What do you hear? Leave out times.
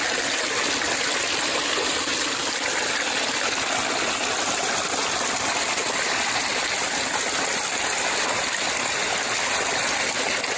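Mountain-fed creek water running over its bed, a steady continuous rush.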